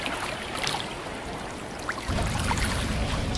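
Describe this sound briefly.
Water splashing and trickling in short, irregular bursts.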